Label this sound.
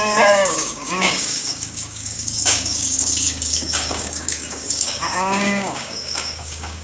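livestock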